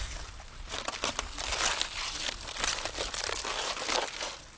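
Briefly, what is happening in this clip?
Charred aluminium foil being crinkled and pulled open by hand, unwrapping a parcel cooked in the ground under a fire: a run of irregular crackling rustles.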